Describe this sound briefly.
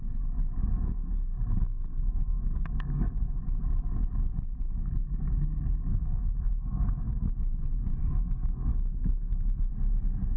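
A mountain bike rolling over a rough dirt trail, heard on a camera riding with it: a loud, steady wind rumble on the microphone with tyre noise and frequent small knocks and rattles from the bike over bumps.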